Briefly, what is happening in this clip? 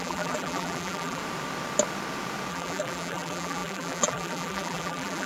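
Computer mouse button clicking quietly.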